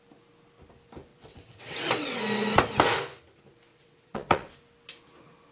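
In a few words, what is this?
cordless drill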